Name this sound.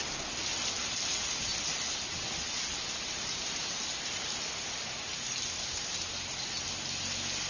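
rain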